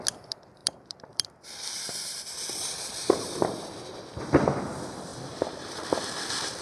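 Comet 'Color Fontäne' ground fountain firework: a few sharp clicks, then about one and a half seconds in it catches and sprays with a steady hiss, broken by occasional sharp pops.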